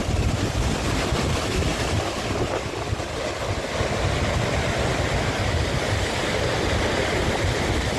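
Storm wind buffeting the microphone in gusts over the steady rush of heavy surf breaking on a rocky shore.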